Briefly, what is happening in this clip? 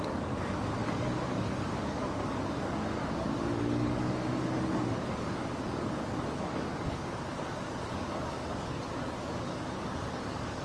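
Steady roadside traffic noise.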